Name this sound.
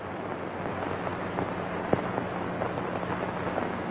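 hiss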